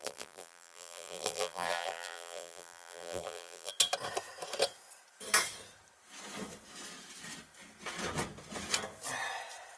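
Tubing cutter being turned around a copper water pipe: irregular metallic clicks and scraping as the cutting wheel scores the copper.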